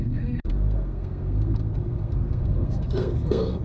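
Steady low rumble of road and engine noise inside a moving car's cabin, with brief voices near the start and about three seconds in.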